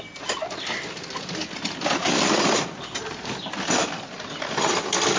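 Pedal go-kart rolling on its rubber tyres over rough asphalt, its frame and drive rattling with many small clicks, loudest about two and a half seconds in.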